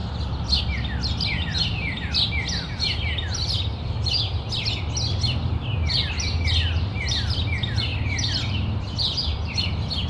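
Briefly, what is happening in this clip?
Birds chirping.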